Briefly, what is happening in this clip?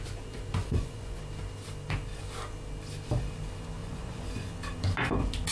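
Light knocks of a wooden rolling pin on a floured marble slab and clinks of a round metal cake tin as shortcrust pastry is laid into it.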